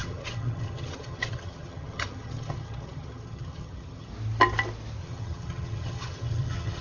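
Scattered clicks and light scrapes of a wooden stick poking through dry bark mulch, with one sharp ringing clink about four and a half seconds in. A low hum comes and goes underneath.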